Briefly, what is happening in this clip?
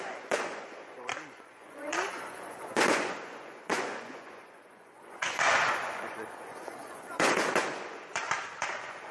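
Fireworks display.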